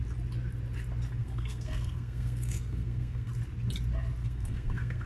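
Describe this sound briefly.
Close-up chewing of grilled chicken, with small wet clicks and smacks from the mouth and fingers pulling the meat apart, over a steady low hum.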